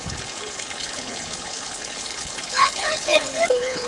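Water running steadily in a stone fountain, with a young child's voice calling out wordlessly in the last second or so.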